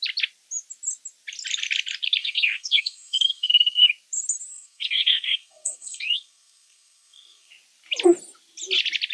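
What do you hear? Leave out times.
European robin singing: a long series of high, varied, warbling phrases with short pauses between them.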